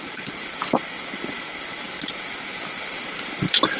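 A few faint, sharp clicks from computer controls being operated: a pair about half a second in, a single click near one second, another pair just after two seconds, and a louder little cluster near the end.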